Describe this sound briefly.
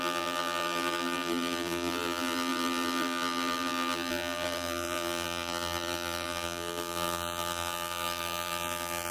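Hydraulic power unit of a Y82 vertical clothing baler running: the electric motor and pump give a steady hum with a higher whine while the press works.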